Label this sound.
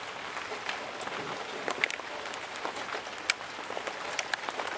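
chainsaw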